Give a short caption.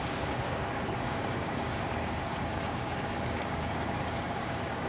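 Gantry CNC drilling machine boring into a steel tube sheet under flood coolant: the spindle and drill run steadily, making an even machine noise with a faint steady whine.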